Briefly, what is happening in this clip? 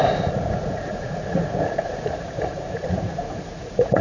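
Scuba diver's regulator exhausting bubbles underwater on each breath out.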